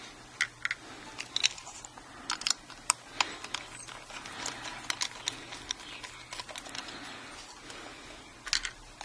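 Scattered light clicks and taps of a screwdriver and small metal parts as the drive's holding pins are moved from the old hard drive onto the new solid state drive. The sharper clicks bunch up between about a half and three and a half seconds in and again near the end.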